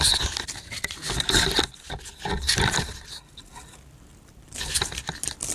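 A wooden log being handled and set into place on the ground: rustling, crunching and scraping in three spells, with a few small knocks and cracks.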